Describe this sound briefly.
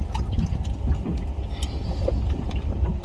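Water sloshing and dripping in a bait tank as a small dip net scoops out a live catfish for bait, with small splashes over a steady low rumble.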